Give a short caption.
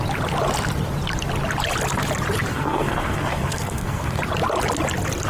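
Canoe paddle strokes.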